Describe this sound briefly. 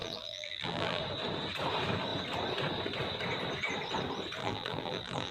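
A cow being milked by hand: milk squirting in rhythmic streams into a plastic bucket.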